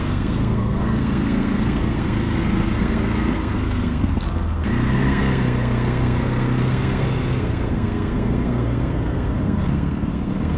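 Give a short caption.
ATV engine running continuously, its pitch rising and falling with the throttle.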